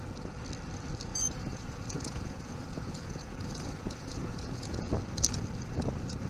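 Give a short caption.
Wind noise on the microphone and tyre rumble of a bicycle rolling on asphalt, with light scattered rattles and clicks from the bike and camera mount.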